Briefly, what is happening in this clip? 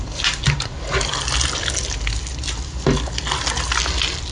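Glossy slime mixed with small beads being squeezed, stretched and pulled apart by hand.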